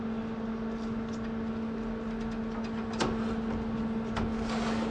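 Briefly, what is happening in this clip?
A steady machine hum with a low and a higher held pitch, over which a foil-wrapped stainless steel exhaust merge collector is handled.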